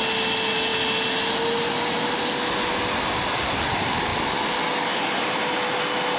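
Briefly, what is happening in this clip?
MD40 magnetic core drill boring a hole into a tractor's steel tow-hitch jaw with a 24 mm annular cutter.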